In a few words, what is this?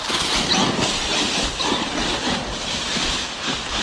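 RC truck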